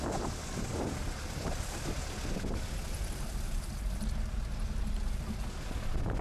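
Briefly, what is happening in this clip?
Vehicle engine running steadily while driving, heard from inside the cab.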